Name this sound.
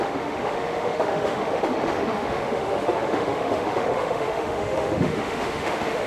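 passenger train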